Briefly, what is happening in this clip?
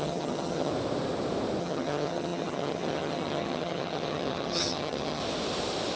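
Ocean surf breaking and washing up the beach.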